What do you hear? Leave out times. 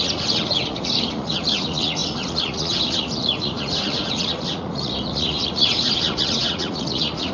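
Sparrows chirping continuously, many rapid overlapping chirps from several birds, with a few brief lulls.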